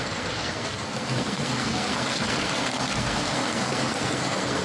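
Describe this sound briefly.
OO gauge model trains running on the layout: the freshly rewired and regeared Hornby R3314 Class 4F 0-6-0 locomotive's motor and its wagons' wheels rolling steadily over the track, with another train running behind.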